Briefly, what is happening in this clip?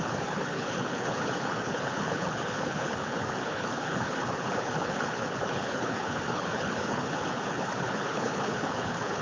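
Rocky stream flowing fast over and around boulders: a steady, unbroken rush and splash of water.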